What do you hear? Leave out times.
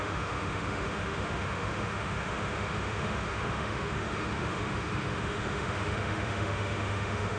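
Heavy diesel engine of earth-moving machinery working.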